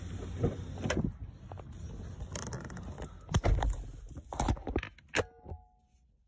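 Clicks and thumps of someone getting into a parked car and shutting the door, with keys jangling; the loudest thump comes in the middle. A short beep sounds near the end, after which it is much quieter.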